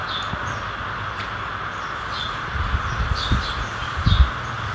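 A baby monkey knocking against a low table and the things on it, with a few low thumps in quick succession about three and four seconds in, over a steady hiss and faint short high chirps.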